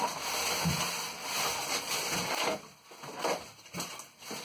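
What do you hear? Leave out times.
Thin plastic wrapping rustling and crinkling in irregular bursts as it is handled and pulled off a boxed thickness planer, with a few sharp knocks.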